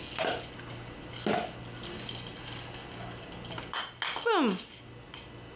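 Hard plastic toy rings and a clear plastic bin knocking and clattering on a wood floor as a baby handles them: two separate knocks about a second apart, then a quick cluster of clacks near the end with a short sound that drops steeply in pitch.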